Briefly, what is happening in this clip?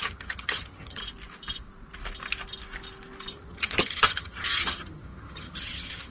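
Trials bike riding on rock: irregular clicking of the freewheel ratchet, chain and frame rattling, and sharp knocks and scrapes of the tyres and bike on stone.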